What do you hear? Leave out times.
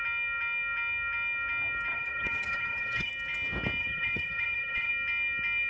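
Railroad grade crossing warning bell ringing steadily in rapid, even strokes, the signal that a train is approaching the crossing.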